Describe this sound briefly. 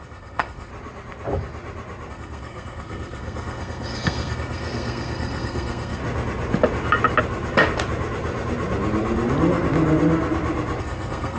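Hammer striking the 6.0 Powerstroke's oil cooler in its metal housing to knock it free of the O-rings that hold it in tight.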